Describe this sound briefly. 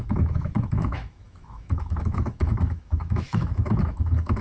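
Typing on a computer keyboard: quick, irregular runs of key clicks with a few brief pauses.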